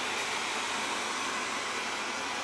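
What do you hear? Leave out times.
Wyze robot vacuum running with a steady whir and a thin high whine as it drives itself back to its charging dock after being sent home.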